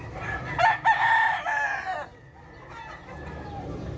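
Gray gamefowl rooster crowing once. The crow starts just under a second in and lasts about a second and a half.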